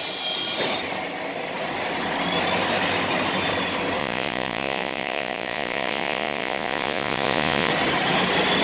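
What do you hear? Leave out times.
Interior of an Ikarus 260 city bus.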